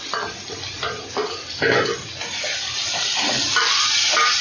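Chopped onion frying in hot oil in a kadhai, with a spatula stirring and scraping in short strokes. The sizzle swells from about two seconds in and keeps getting louder.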